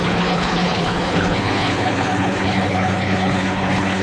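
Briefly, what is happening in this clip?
Snowmobile engine running steadily while riding, a loud drone whose pitch steps to a new level a few times.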